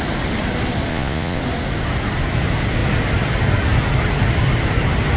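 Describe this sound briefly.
Steady, dense roar of a river in full flood, its muddy water surging over rocks, with a heavy low rumble beneath. The river is swollen by water released from a dam and by continuing rain.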